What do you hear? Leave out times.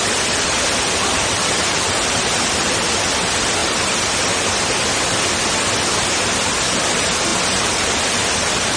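Steady rush of falling water from Greeter Falls: an even hiss that does not change.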